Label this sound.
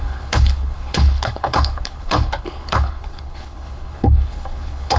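hammering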